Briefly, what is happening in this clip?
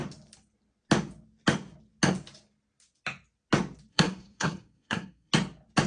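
Small hand axe chopping a thin conifer trunk propped point-down on a wooden stump.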